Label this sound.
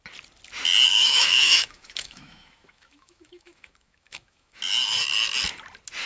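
fishing reel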